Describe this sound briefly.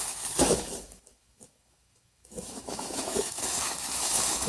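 Crinkling and rustling of plastic packaging and clothing being pulled out of a cardboard box and handled.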